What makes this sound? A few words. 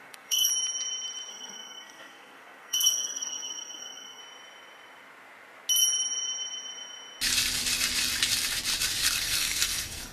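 chime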